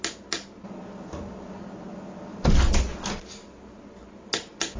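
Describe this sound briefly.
Lever handle of a locked interior door being worked up and down over and over.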